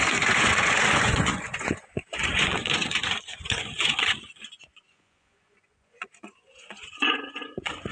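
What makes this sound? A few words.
nest handling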